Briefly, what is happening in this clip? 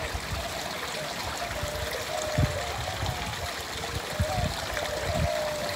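Steady hiss like trickling running water.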